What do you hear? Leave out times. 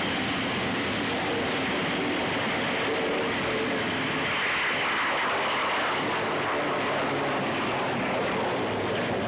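Jet fighter engines running in a loud, steady rush with a faint high whine, swelling a little now and then as the jets fly low past.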